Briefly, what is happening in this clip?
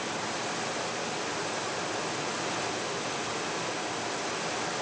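Amana Cool Zone 18C3MD 18,000 BTU wall air conditioner running steadily in cooling mode: a loud, even rush of air from its fan over the hum of its rotary compressor. It is working properly under a light load.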